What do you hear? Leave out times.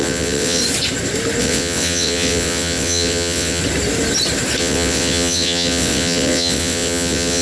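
Pigeons cooing over and over.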